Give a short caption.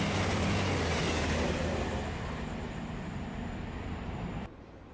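Train passing through the station at speed.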